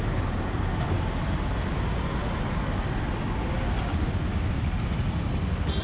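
Motorcycle engine running at low speed close by, with street traffic around: a steady low drone with no break.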